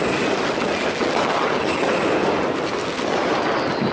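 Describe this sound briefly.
A dense, continuous barrage of New Year's fireworks: crackling bangs and firecrackers running together, with short whistling rockets gliding in pitch again and again over them.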